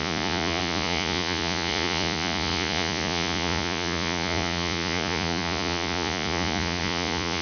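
Waterfall pouring into a rocky plunge pool: a steady, even rush of falling water.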